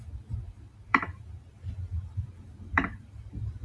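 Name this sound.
mouse click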